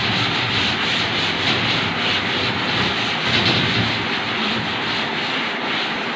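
A duster rubbing chalk off a blackboard in steady wiping strokes.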